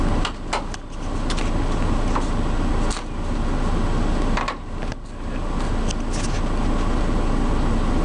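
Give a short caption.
An engine runs steadily.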